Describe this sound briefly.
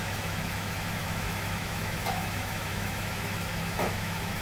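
Steady roar and hum of a commercial kitchen wok range and its extraction hood running.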